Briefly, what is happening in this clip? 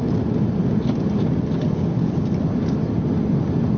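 Steady cabin noise of a Qantas Airbus A330-300 climbing out shortly after takeoff, heard from a window seat: a low, even rumble of its General Electric CF6 engines and the airflow past the fuselage.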